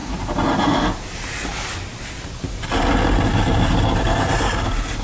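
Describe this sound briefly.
Black marker and pencil drawing on paper.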